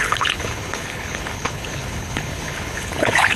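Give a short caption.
Creek water splashing and trickling as a CNOC collapsible water bag is dipped and lifted out, with a thin stream dribbling from its spout back into the water. Mostly faint.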